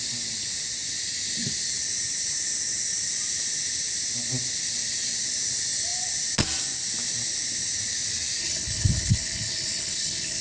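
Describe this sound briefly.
Forest ambience.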